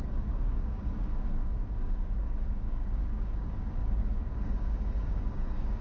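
Steady low rumble of a moving car heard from inside the cabin: tyre and engine noise while driving.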